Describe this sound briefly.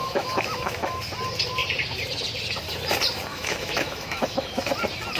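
Backyard chickens clucking softly as they forage, with many short sharp scratching and pecking sounds in dry leaf litter.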